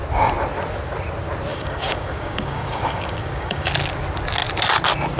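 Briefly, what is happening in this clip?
Knife cutting into the rind of a small watermelon, with scattered sharp clicks and crackles.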